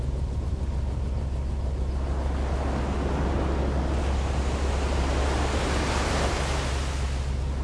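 Helicopter in flight, heard from the cabin: a steady low drone with a rush of wind that swells up over the middle and eases near the end.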